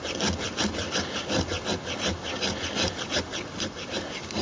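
The 90-degree spine of a Condor Pack Golok (a compact machete) scraping rapidly up and down a wet wooden stick, about three to four strokes a second, rasping off fine shavings and dust for tinder.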